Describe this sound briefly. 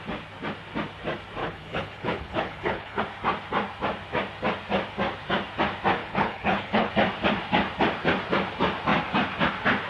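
GWR Manor class 4-6-0 steam locomotive No. 7822 Foxcote Manor working hard with a short train, its two-cylinder exhaust beating in a steady rhythm and growing louder as it approaches, over a hiss of steam.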